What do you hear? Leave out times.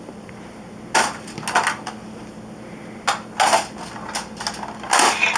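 Irregular sharp clacks and knocks, about nine in all, some in quick clusters.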